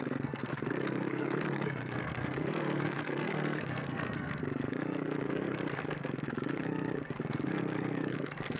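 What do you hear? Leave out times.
Dirt bike engine being ridden over a rough trail, the throttle opened and closed again and again in short surges.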